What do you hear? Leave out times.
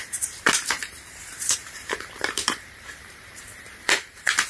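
Hard plastic phone case and belt-clip holster clicking and knocking as the phone is pushed into the holster.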